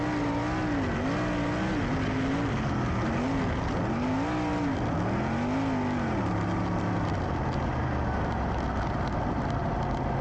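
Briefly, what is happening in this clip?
Dirt-track sprint car engine running hard around the oval, its pitch rising and falling over and over as the throttle comes off and back on through the turns.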